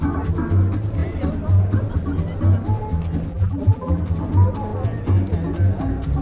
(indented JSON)
{
  "title": "Old Town Square, Praha, Czechia - (96 BI) Jazz band",
  "date": "2017-01-29 11:50:00",
  "description": "Binaural recording of a jazz band on an Old Town square.\nRecorded with Soundman OKM + Zoom H2n",
  "latitude": "50.09",
  "longitude": "14.42",
  "altitude": "204",
  "timezone": "Europe/Prague"
}